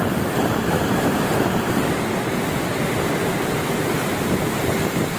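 Steady wind buffeting the microphone on a ship's open deck, over the rush of the sea below.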